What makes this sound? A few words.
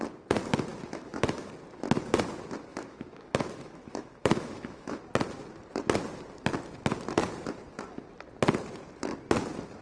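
fireworks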